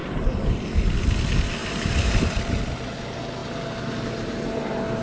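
Wind buffets the microphone in loud, gusty low rumbles during the first half. An outboard motorboat engine drones steadily underneath and comes through more evenly after the gusts die down.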